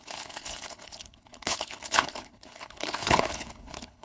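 Foil trading-card pack wrapper being torn open and crinkled by hand: irregular crackling rips, loudest about two seconds in and again about three and a half seconds in.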